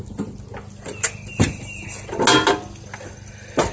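An old tackle box being handled and opened: a few latch clicks and a short squeak, then a loud clack about two and a half seconds in, and a last knock near the end.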